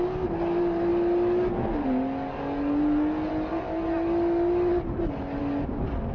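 Drift car's engine held at high revs, its note steady and then dipping sharply in pitch a few times as the revs change.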